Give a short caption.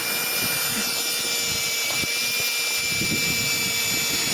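Milwaukee M18 cordless drill boring into brick with a 3/16-inch carbide-tipped masonry bit.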